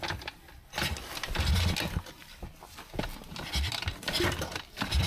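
A Kayo pit bike's YX160 four-stroke single being kicked over on the kickstarter with the spark plug out and a compression gauge screwed in, for a compression test: about five kick strokes, each a short burst of mechanical sound, roughly a second apart.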